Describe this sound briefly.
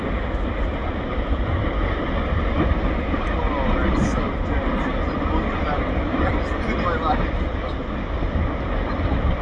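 Continuous deep rumbling roar of an erupting volcanic crater throwing up lava fountains, with faint scattered crackles.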